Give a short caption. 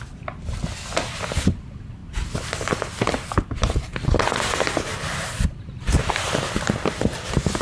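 Brown paper envelope being crinkled and rustled by gloved hands, in irregular crackling bursts broken by several brief pauses.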